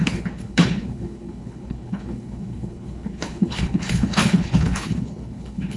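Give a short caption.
A cat pawing and pushing at a clear plastic storage bin. The plastic gives a run of irregular taps and knocks in clusters, with quieter gaps between them.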